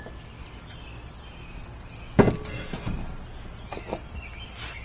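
Steel parts of a homemade log clamp being handled on a plywood bench: a few separate knocks. The loudest comes about two and a half seconds in, with a brief metallic ring.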